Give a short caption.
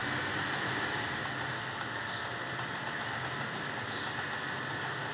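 Corded electric hair clippers buzzing steadily as they shave through a St. Bernard's thick coat.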